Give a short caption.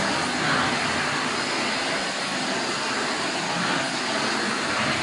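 Deerma DX115C corded stick vacuum running, a steady rushing hiss with no break as its floor head is pushed over a wooden parquet floor.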